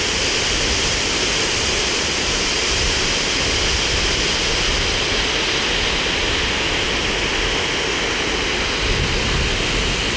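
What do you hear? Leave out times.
Steady rushing hiss of a waterfall.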